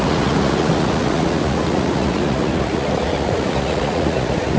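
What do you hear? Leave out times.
Ocean surf washing on a beach, a steady, even rush of noise with no breaks.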